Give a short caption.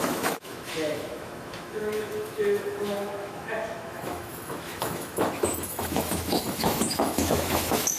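Indistinct voices over scuffling and handling noise.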